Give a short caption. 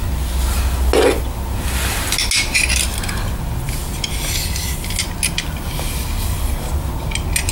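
A few faint clinks of broken china fragments being handled and picked up.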